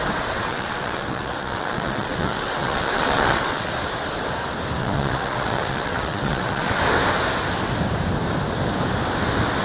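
Small sea waves breaking and washing up a sandy shore, swelling louder a couple of times, with wind rumbling on the microphone.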